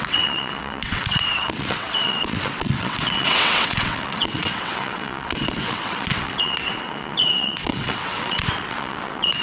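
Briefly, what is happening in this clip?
Fireworks going off in a continuous barrage.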